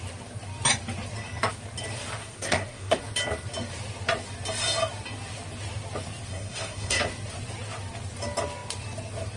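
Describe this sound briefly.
A utensil stirring and scraping against a pot as mushrooms and minced pork stir-fry, with light sizzling and a dozen or so sharp clicks and knocks, most of them in the first two-thirds. A steady low hum runs underneath.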